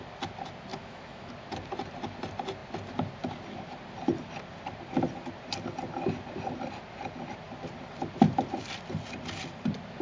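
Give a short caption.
Chisel paring and scraping the wood inside a mortise cut into a log, irregular knocks and scrapes of the blade on the timber, with wood shavings rustling as they are cleared out by hand.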